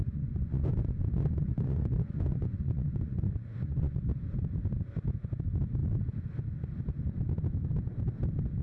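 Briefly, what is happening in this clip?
Wind buffeting the microphone of a camera on a moving motorcycle: a loud, steady low rumble with brief gusts, with the motorcycle's running mixed in underneath.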